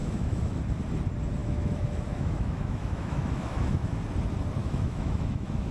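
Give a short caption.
Wind and road noise from a car driving on a highway: a steady, loud low rumble with wind buffeting the microphone.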